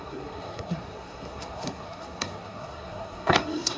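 Tarot cards being handled on a wooden table: a few soft, scattered clicks and taps as cards are picked up and set down, with a louder one near the end.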